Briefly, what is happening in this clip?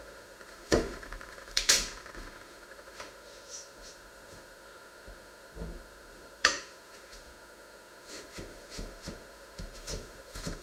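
Scattered light clicks and knocks.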